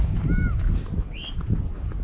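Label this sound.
footsteps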